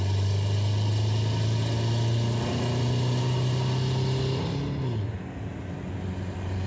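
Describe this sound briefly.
Turbocharged VW 1.9 L ALH TDI four-cylinder diesel at full throttle under hard acceleration, heard from inside the cab with the turbo on boost.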